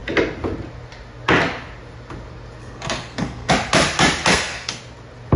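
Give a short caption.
Small hammer tapping vinyl floor planks together to close their joints: a few single knocks.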